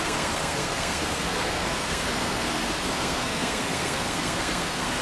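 Mountain waterfall: a steady, even rush of falling water that does not change in level.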